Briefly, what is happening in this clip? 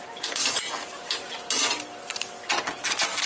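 Irregular metallic clicks, clanks and rattles of hand tools and the car's metal radiator support being handled while a screw is worked loose.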